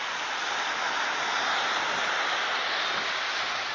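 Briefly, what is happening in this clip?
Surf washing over the shallows.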